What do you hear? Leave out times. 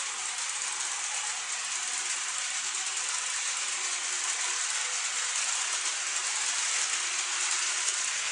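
Seibu 30000 series model train running on its track.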